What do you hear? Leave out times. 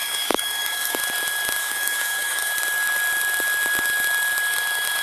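Stick-welding arc crackling and hissing steadily as a fill pass is run on a test plate.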